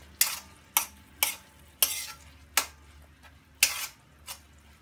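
Metal spoon scraping and knocking against a non-stick wok while sliced chayote with dried shrimp is stir-fried, about seven uneven strokes, over a faint sizzle.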